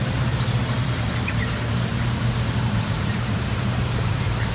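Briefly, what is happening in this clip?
Outdoor ambience: a steady low hum with small birds chirping faintly, short high chirps scattered throughout.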